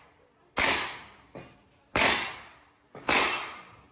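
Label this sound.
pistol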